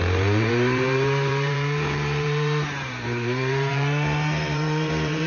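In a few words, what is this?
two-stroke engine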